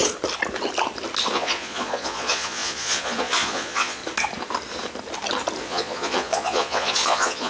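Close-up wet eating sounds of a meal of fufu and ogbono soup eaten by hand: many short lip smacks, sticky chewing and finger sucking, with a louder smack or slurp at the very start.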